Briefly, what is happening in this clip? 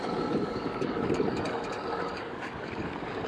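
Single-cylinder diesel engine of a two-wheel walking tractor running steadily under load as it pulls a loaded trailer through water, with water churned by its wheels.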